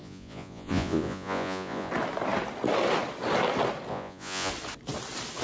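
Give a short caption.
Household items being handled and put away: a few sharp knocks scattered through.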